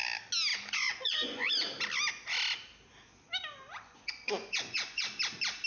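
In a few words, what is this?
parakeet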